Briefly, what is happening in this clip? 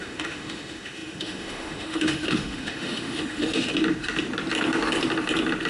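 Hard 3D-printed plastic parts clicking and scraping together as a toy truck's cab is pressed and worked onto its chassis by hand.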